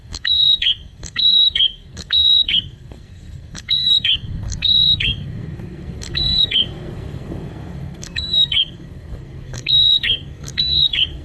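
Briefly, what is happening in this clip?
Caged tailorbird (prenjak) singing: loud, sharp whistled notes that fall in pitch.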